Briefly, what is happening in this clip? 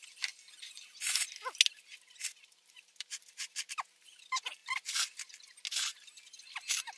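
Eating at the table: soba noodles slurped, with chopsticks clicking against bowls and plates.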